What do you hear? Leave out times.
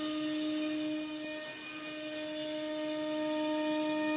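CNC router spindle whining steadily at one pitch as its cutter contours through hardwood form ply, the whine swelling and easing as the cut loads it, over a steady hiss from the air blast nozzle blowing chips out of the slot.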